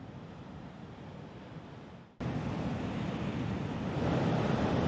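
Ocean surf washing ashore: a steady, quieter rush of waves that cuts off about two seconds in and gives way to louder breaking surf, which swells again near the end.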